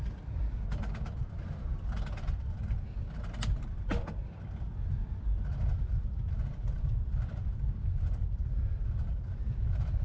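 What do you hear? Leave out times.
Steady low rumble of wind and riding noise from a moving bicycle, with scattered clicks and knocks throughout.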